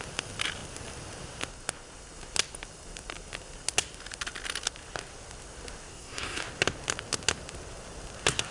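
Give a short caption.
Wood campfire crackling.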